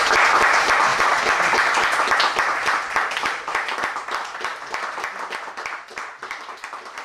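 Audience applauding, the clapping loud at first, then thinning out and fading over the last few seconds.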